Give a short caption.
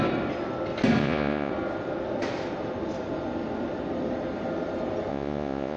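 CNC hydraulic die hammer (25 kJ) forging table-knife blanks.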